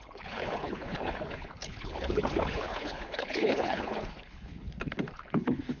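Kayak paddle sloshing through the water beside the hull for a few seconds, then a run of light knocks and clicks against the plastic kayak near the end.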